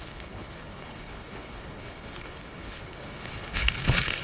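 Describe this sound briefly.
Underwater, river gravel clattering as a spawning chinook salmon hen sweeps her tail against the streambed at her redd. A few faint ticks.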